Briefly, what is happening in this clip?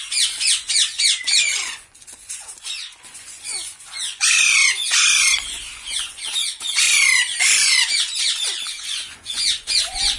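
Alexandrine parakeets screeching.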